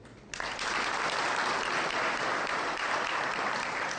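Large audience applauding, breaking out suddenly about half a second in and continuing steadily.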